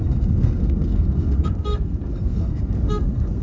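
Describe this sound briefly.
Steady low road and engine rumble inside a small car's cabin while driving.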